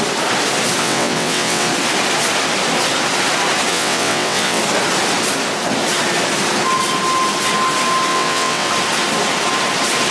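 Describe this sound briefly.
Steady, loud running noise of a robotic bag-palletizing line with its conveyors, peppered with frequent small clacks.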